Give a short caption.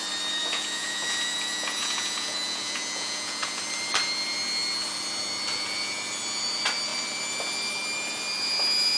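Samsung WF8804RPA front-loading washing machine in its final interim spin, its 800 rpm spin speeding up: a motor whine rising slowly in pitch over a steady hum and getting louder.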